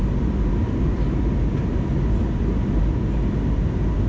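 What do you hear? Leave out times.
Steady cabin noise of an Airbus A320neo in flight on approach.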